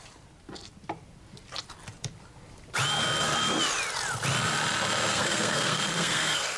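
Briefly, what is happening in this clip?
Corded electric fillet knife cutting fillets from crappie, its motor running with a steady whine.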